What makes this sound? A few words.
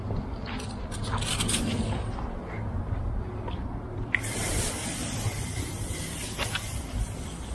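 spray wand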